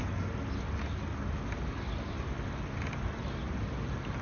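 Steady low rumble of outdoor background noise, like road traffic, with a few faint ticks.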